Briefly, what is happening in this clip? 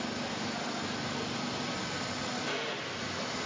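Handheld hot-air roofing welder running steadily, its blower giving a constant hiss over a low hum as it heat-welds TPO membrane flashing around a pipe boot.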